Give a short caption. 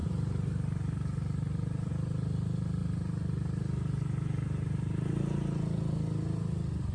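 Motorcycle engine running steadily at low speed, a constant low hum.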